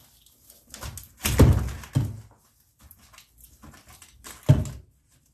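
Dull thumps and knocks of wooden sticks handled on a plywood workbench: a heavier thump about one and a half seconds in and a sharp knock near the end.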